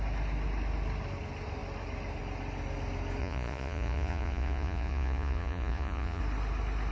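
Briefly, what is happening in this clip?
Caterpillar 14G motor grader's diesel engine running steadily.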